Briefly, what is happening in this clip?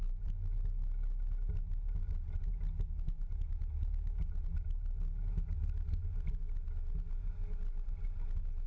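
Land Rover Discovery 2 driving slowly over gravel, heard from low on its rear bumper: a steady, loud low rumble of drivetrain, tyres and wind buffeting the microphone, with a faint steady hum above it and small ticks of stones under the tyres.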